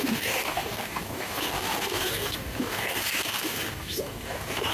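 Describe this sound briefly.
Shallow muddy water sloshing and dribbling as someone wades and works by hand in it.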